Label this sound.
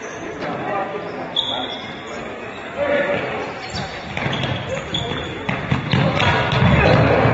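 futsal ball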